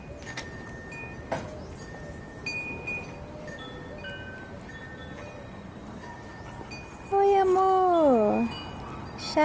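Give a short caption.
Wind chimes ringing on and off.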